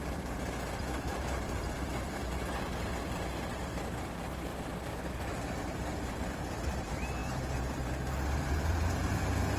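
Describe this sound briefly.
New Holland TX64 combine harvester's diesel engine running steadily at low speed.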